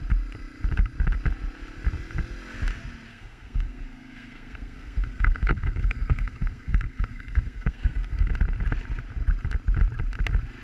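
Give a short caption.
Yamaha TW200's small single-cylinder engine running as the bike is ridden over gravel.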